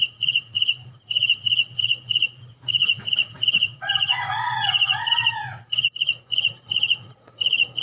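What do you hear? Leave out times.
Crickets chirping steadily.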